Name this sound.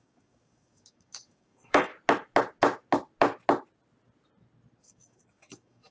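knock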